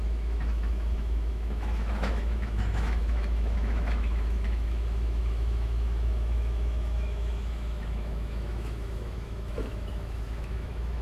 Basingstoke Road, Reading, UK - Demolition of old pink Art Deco factory recorded from Ultima Business Solutions Carpark
Recorded through the fence looking directly onto the building site until I was told to get off because it's private property.